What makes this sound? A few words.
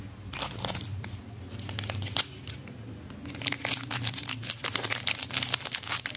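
candy wrapper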